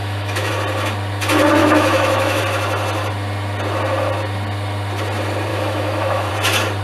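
Axminster Craft wood lathe running with a steady hum while a chisel scrapes and cuts a spinning olive wood pen blank, the cut loudest about one and a half seconds in, with a short click near the end.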